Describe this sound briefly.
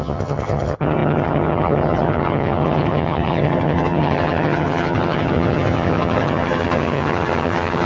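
Bell UH-1 helicopter flying low past, its two-blade main rotor beating in a fast, even chop over a steady engine hum.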